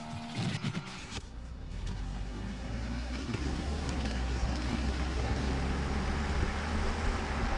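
Stock 2.8-litre Duramax four-cylinder turbodiesel of a Chevrolet Colorado ZR2 under hard acceleration, heard from a microphone beside its stock exhaust: a low, steady exhaust note with road and wind noise, growing louder over several seconds. For the first second and a half, before a cut, a different engine-like tone from an inserted film clip.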